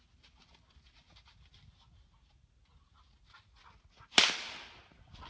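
A single gunshot about four seconds in: one sharp crack with a short ring-off, fired up into the trees at a squirrel. Faint scattered ticks and crunches come before it.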